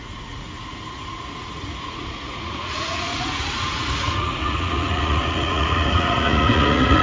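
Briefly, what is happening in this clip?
Class 8500/8600 DART electric multiple unit pulling away from the platform: its electric traction drive whines in several tones that rise in pitch and grow louder as the train picks up speed.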